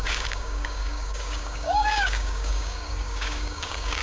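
A faint, short cat-like call about two seconds in that rises and then falls in pitch, with a weaker echo of it just before three seconds, over a low steady hum.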